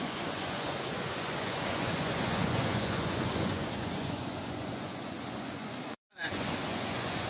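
Sea surf breaking and washing over a rock breakwater, a steady loud rush of water. The sound cuts out completely for a moment about five and a half seconds in.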